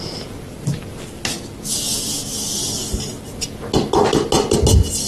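Granulated sugar poured from a small bowl into a glass mixing bowl: a faint high hiss lasting about a second and a half. Near the end comes a quick series of light taps and clicks.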